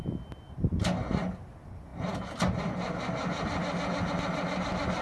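Cummins N14 straight-six diesel in a 1998 Kenworth C500 being started on boosted, weak batteries: a few pulsing cranking strokes, then it catches about one and a half seconds in and settles into a steady run.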